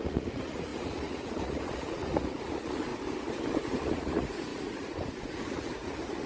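Wind buffeting the microphone: a steady, gusty rumble.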